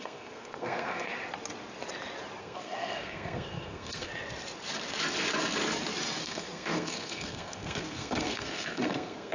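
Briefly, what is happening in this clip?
Metal tongs shifting lit charcoal briquettes on a wire grate: irregular clicks and knocks with crunchy scraping, louder in two stretches.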